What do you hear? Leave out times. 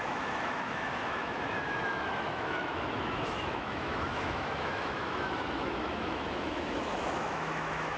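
Airbus A380 jet engines on final approach and landing.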